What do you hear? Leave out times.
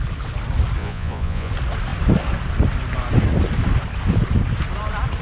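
Wind buffeting the microphone on an exposed seawall: a loud, steady low rumble that swells and dips with the gusts.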